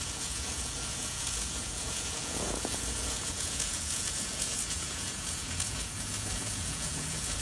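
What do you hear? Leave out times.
Homemade white flare of potassium nitrate, sulfur and flake aluminium burning with a steady, even hiss.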